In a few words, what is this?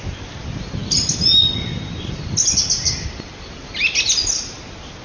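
chickadee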